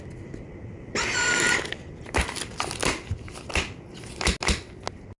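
Plastic vacuum-seal bag holding fish fillets crinkling as it is handled, followed by a string of sharp clicks and taps.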